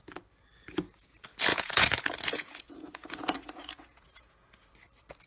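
Trading-card pack wrapper crinkling and rustling as it is handled, loudest in a burst about two seconds in and again shortly before the end, with small clicks and taps of cards between.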